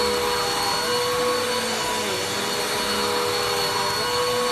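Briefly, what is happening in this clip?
Bissell bagless upright vacuum cleaner running on carpet as it is pushed back and forth, with a steady motor whine.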